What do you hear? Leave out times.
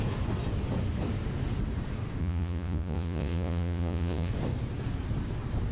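Double-stack container cars of a Union Pacific intermodal freight train rolling past: a steady rumble of steel wheels on rail with a running clickety-clack of wheel clicks.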